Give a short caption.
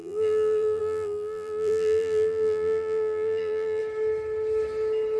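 Steam locomotive whistle blown at one steady pitch in three blasts.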